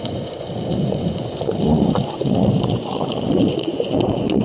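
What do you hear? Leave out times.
Muffled gurgling and sloshing of water heard by a camera held underwater, swelling and fading unevenly with the swimmer's movement, with a few brief knocks.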